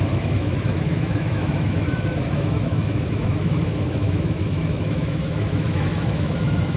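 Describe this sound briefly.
Steady low rumble of vehicle engines and traffic, with faint distant voices and a few light clicks.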